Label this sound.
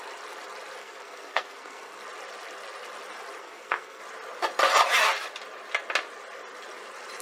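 spoon and pan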